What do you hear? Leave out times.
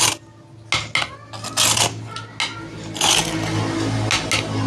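Stone pestle being rubbed hard back and forth on a flat stone mortar, a rapid grating grind.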